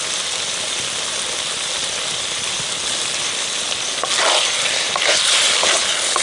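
Chicken frying in a kadai with a steady, even sizzle. About four seconds in, a metal spatula starts knocking and scraping against the pan in irregular strokes as the pieces are stirred.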